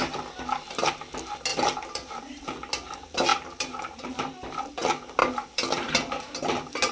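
A steel spoon scraping and clinking against an aluminium pan while stirring cashews and raisins, in repeated irregular strokes about two a second.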